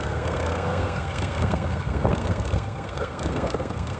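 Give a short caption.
Motorcycle engine running while riding over a rough gravel track, with scattered knocks and rattles from the bumps.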